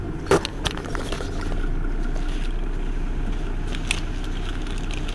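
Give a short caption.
Mercedes-Benz Citaro city bus's rear-mounted diesel engine idling steadily.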